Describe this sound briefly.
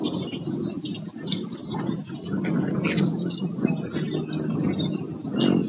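Hummingbirds at nectar feeders chirping: a busy, continuous stream of short, very high-pitched chips and twitters, over a faint low hum.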